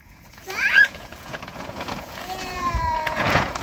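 A cat meowing twice: a short call rising in pitch about a second in, then a longer call falling in pitch near the end.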